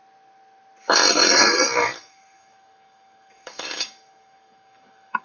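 Two short bursts of electric arc welding: tack welds fusing steel wire mesh to angle iron. The first lasts about a second and starts about a second in; the second is shorter, just before four seconds. A sharp click follows near the end.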